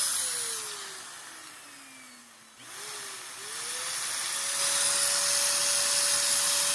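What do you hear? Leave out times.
Vacuum cleaner motor running with a steady whine, sucking through a hose to drive a Lego vacuum engine.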